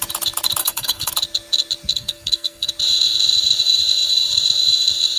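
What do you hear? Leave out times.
Piezo buzzer on a homemade mobile-phone call detector circuit.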